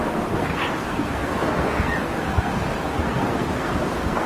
Soundscapes > Nature
lake shore-day 1
Ambient recording in a lake shore. Medium wind. Some seagulls and dogs might be heard.